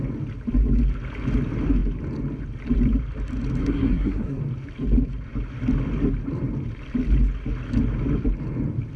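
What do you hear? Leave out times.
Wind buffeting the microphone of a camera mounted on a single scull's bow, over water rushing along the hull.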